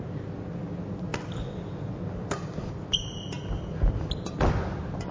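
Badminton rally in a gym: a series of sharp racket hits on the shuttlecock, the loudest near the end, with a short squeak of a shoe sole on the wooden floor about midway.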